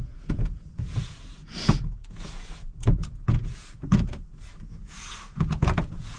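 Plastic Heki Mini rooflight blind frame being pushed and worked into the roof opening by hand: irregular knocks and clicks with scraping rubs between them, as it is seated into its channels.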